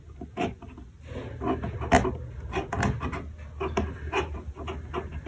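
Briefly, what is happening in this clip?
Paintbrush working on rough watercolour paper: a string of faint, irregular short scrubbing and tapping strokes.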